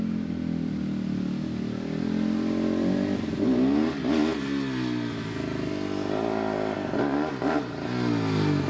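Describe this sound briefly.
Honda CRF150R dirt bike's freshly rebuilt single-cylinder four-stroke engine being ridden.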